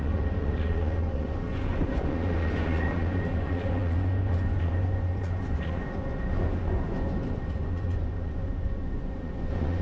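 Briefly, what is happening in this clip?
Steady mechanical hum and rumble of a running chairlift, with a constant low drone and two held tones, over the scrape of skis sliding on groomed snow.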